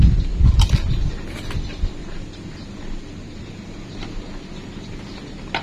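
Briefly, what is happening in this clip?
A person eating by hand close to the microphone.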